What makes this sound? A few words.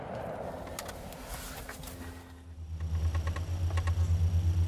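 gunshot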